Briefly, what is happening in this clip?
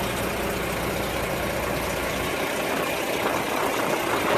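DAF XF 460 tractor unit's straight-six diesel engine idling steadily.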